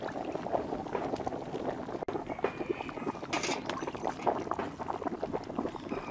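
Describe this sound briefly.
Cake batter being ladled into a metal baking tray set over a boiling wok, a steady crackle and bubbling of water boiling beneath, with a few brief splashy bursts from the pouring.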